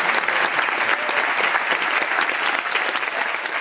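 Audience applauding: dense, steady clapping that tapers off slightly near the end.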